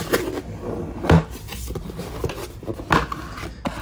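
Small cardboard box being opened and handled by hand: a few sharp knocks and scrapes of cardboard with rubbing between, the loudest knock about a second in and another about three seconds in.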